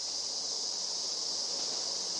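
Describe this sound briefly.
Steady high-pitched insect chorus in summer woodland. Under it.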